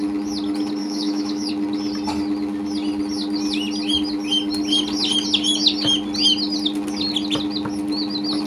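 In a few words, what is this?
chick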